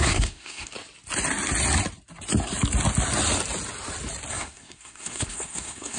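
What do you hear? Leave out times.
Packing paper and bubble wrap rustling and crinkling as hands dig through a cardboard shipping box, with scattered knocks and scrapes.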